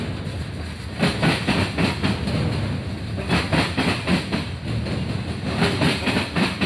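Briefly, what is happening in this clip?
Freight train of loaded open-top coal cars rolling past close by.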